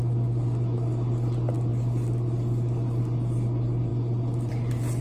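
Dry-erase marker writing on a small whiteboard, with faint squeaks and strokes, over a steady low hum from a running household appliance.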